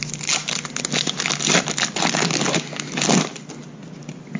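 Foil wrapper of a Pokémon trading-card booster pack crinkling and tearing as it is pulled open by hand. The crinkling stops about three and a half seconds in, leaving only faint rustles.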